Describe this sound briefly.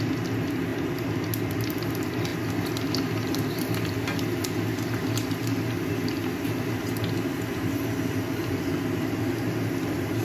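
Pani puri shells sizzling as they fry and puff up in hot oil in an aluminium kadai, over a steady low hum. A slotted steel spoon gives scattered clinks against the pan.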